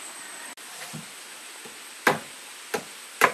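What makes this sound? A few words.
chopping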